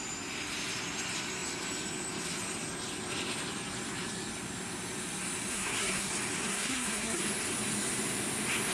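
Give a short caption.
Pilatus PC-12's PT6A turboprop engine starting up: a high turbine whine climbs steadily in pitch as the engine spools up and the propeller begins to turn. The engine grows louder throughout.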